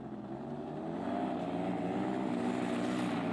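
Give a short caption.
Paramotor engine and propeller running hard, the engine note rising and falling again and again as the throttle changes.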